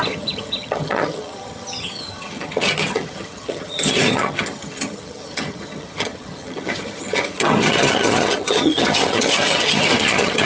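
Steel washers and a nut clinking against a threaded rod and each other as gloved hands fit them on by hand. About seven and a half seconds in comes a run of rapid metal clicks as the nut is run down and snugged.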